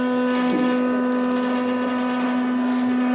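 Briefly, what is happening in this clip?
Steady electrical hum holding one pitch with a stack of overtones.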